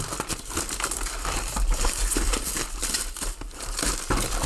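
Plastic trading-card pack wrappers being crinkled and torn open by hand, a continuous run of small crackles and rustles.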